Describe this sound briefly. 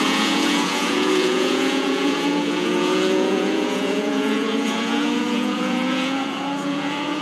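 Several Legends race cars with their Yamaha motorcycle engines running at speed on the track, their overlapping engine notes rising in pitch as they accelerate.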